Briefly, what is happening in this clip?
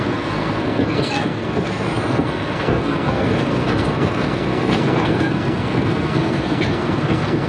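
D4 crawler dozer's diesel engine running as it backs down off a trailer, its backup alarm beeping steadily, with scattered metallic clanks.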